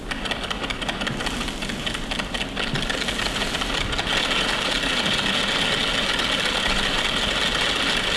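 Fast mechanical whirring and clicking from the small electric motors of a kinetic stage prop's robotic butterflies. It builds over the first few seconds, then runs steadily.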